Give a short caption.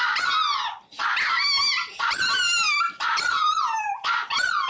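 Two long-haired chihuahuas howling together: high, wavering, quavering howls that overlap in long runs broken by brief pauses.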